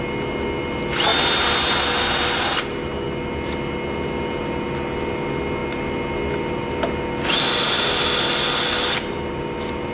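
Cordless drill-driver backing out the screws of a progressing cavity pump's split suction chamber: two runs of about a second and a half each, each starting with a whine that rises as the motor spins up and then holds steady.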